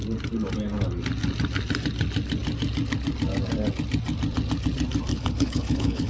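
Sewing machine running steadily, its needle stitching in a quick, even rhythm.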